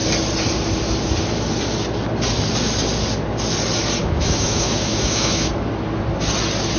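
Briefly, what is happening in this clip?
Airbrush spraying paint.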